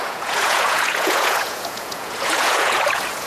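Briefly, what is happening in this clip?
A surf-like wash of noise fades in gradually from near silence.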